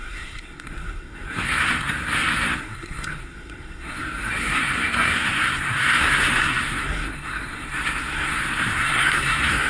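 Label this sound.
snowboard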